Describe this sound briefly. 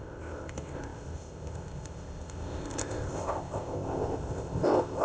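A steel TV mounting bracket rubbing and scraping against the plastic back of a TV while a mounting screw is fitted by hand.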